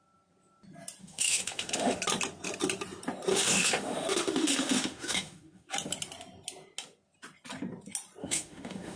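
A pressure cooker lid is fitted and closed on the pot: metal clanking and scraping against the rim in a run of irregular knocks, starting about half a second in.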